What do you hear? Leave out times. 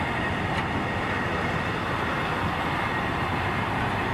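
A GB Railfreight Class 66 diesel-electric locomotive with its EMD two-stroke engine runs close by.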